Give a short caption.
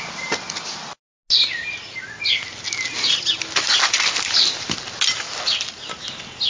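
Small birds chirping in short falling calls, over scattered sharp taps and clinks of metal being handled, the loudest a single sharp knock late on.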